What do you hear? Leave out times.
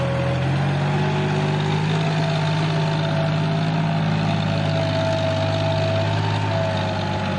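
John Deere tractor's diesel engine working under load as it pulls a trolley full of mud.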